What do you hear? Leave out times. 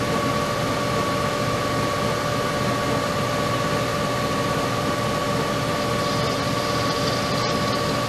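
Metal lathe running with a steady gear whine while small parts held in a 5C collet are chamfered.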